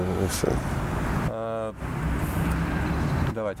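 Road traffic going by: a steady rushing noise with a low rumble.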